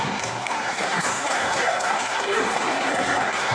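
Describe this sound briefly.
Youth basketball game: a basketball bouncing repeatedly on a gym floor, amid shouting voices of players and spectators.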